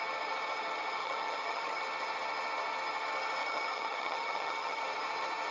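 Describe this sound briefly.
Sieg SC4 mini lathe running steadily with a whine of several fixed tones, its tool taking a light cut into the face of a cast iron piston to open up a recess.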